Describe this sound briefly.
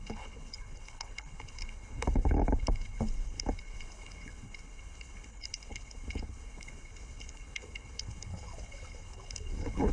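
Underwater camera audio of a spearfisher on a dive: muffled water rushing and sloshing in uneven surges, with scattered sharp clicks and knocks from the gear.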